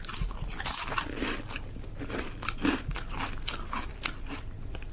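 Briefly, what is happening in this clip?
Crisps being bitten and chewed close to the microphone: many sharp, crackly crunches.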